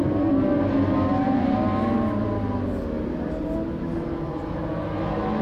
Towcester, UK - british motorcycle grand prix 2022 ... moto two ...
british motorcycle grand prix 2022 ... moto two free practice one ... wellington straight opposite practice start ... dpa 4060s clipped to bag to zoom h5 ...